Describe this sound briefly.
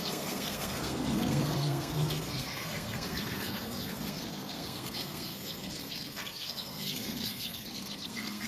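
Small birds chirping over a steady hiss of water running from a garden hose.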